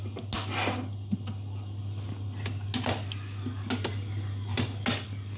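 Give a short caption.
A plastic rice paddle scraping and knocking against the inner pot of a Zojirushi rice cooker as fried rice is stirred, in about eight short, uneven strokes over a steady low hum.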